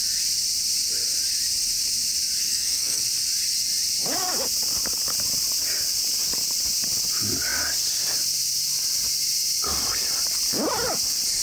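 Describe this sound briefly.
Dense, steady chorus of cicadas in a midsummer forest, high-pitched and unbroken.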